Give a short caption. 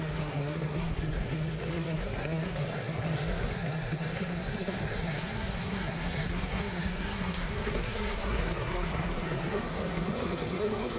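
F-22 Raptor jet turbines running on the ground: a loud, steady rush with a low rumble.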